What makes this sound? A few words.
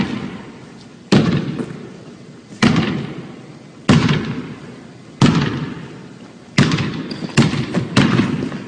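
basketball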